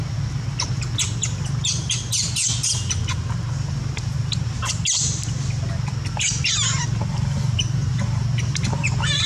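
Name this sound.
monkey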